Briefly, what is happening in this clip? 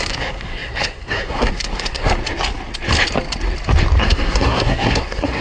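Mountain bike rolling over rocks: the freehub ratcheting and the chain and frame rattling in quick clicks.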